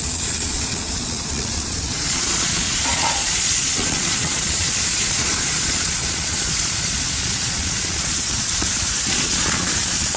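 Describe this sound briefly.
Steaks sizzling steadily as they sear in melted butter in a hot pan, with a few light utensil knocks.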